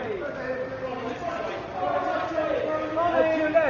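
Photographers' voices talking and calling out over one another, too overlapped to make out words.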